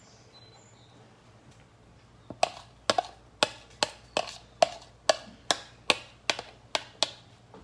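Metal spoon knocking and scraping against a mixing bowl, about a dozen sharp knocks at two to three a second starting about two and a half seconds in, as the last of the ice cream mixture is scraped out.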